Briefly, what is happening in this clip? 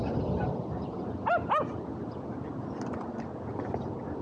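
Shetland sheepdog giving short, high-pitched barks in excitement at frisbee play: two quick barks.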